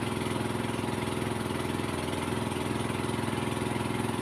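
A small engine running steadily at idle, with a fast, even pulse.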